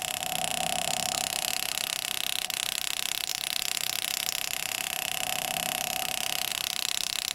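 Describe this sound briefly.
Engraving graver cutting lines into a nickel coin.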